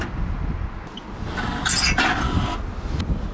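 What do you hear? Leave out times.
Coins being pushed into a Parkeon parking ticket machine and dropping inside.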